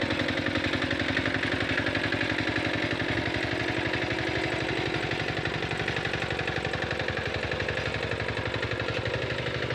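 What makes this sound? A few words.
hand tractor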